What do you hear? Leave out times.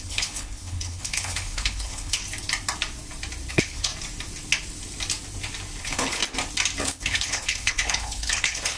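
Mustard seeds and urad dal spluttering in hot oil in an aluminium kadai.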